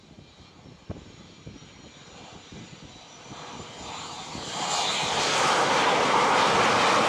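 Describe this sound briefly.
Jet aircraft engines on an aircraft carrier's flight deck.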